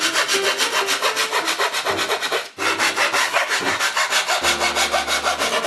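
Japanese pull saw crosscutting an American walnut board in quick, even rasping strokes, about five a second, with a brief break about two and a half seconds in.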